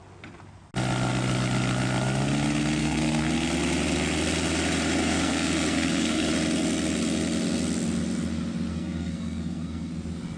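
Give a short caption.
Pipistrel Sinus motorglider's engine and propeller at takeoff power.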